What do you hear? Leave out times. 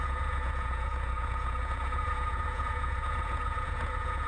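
Modified pulling tractor's engine idling steadily, with no revving.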